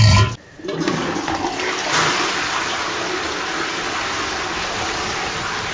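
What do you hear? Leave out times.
Toilet flushing with rushing water.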